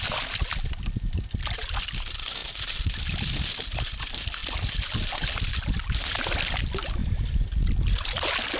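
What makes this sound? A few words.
fish splashing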